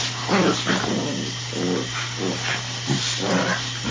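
Pembroke Welsh corgi puppies play-growling: a series of short, low growls and grumbles while they wrestle.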